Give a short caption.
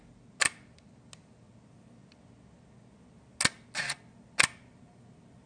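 Canon 5D DSLR shutter firing without the mirror movement, lens attached.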